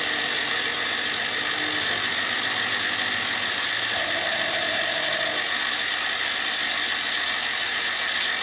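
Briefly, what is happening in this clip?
PM25-MV CNC milling machine with an end mill cutting a pocket in aluminum: a steady high-pitched whine of several tones over the noise of the cut.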